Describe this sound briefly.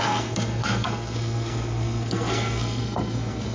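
Spoon stirring chili sauce in a frying pan, clinking and scraping against the pan several times, over a steady low hum.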